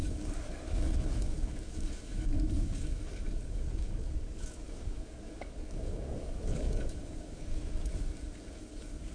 Dungeness, Romney Marsh, UK - Blustery Resonance
Miniature microphones inside plastic waste on the beach. Wind.
South East, England, United Kingdom